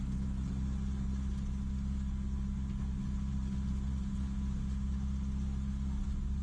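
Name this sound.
truck engine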